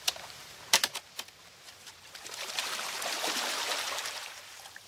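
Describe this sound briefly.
Water sloshing and trickling around spearfishers swimming at the river surface.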